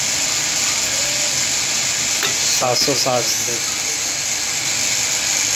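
A steady hiss, with a sharp light click about two and a half seconds in and a couple of brief spoken syllables just after.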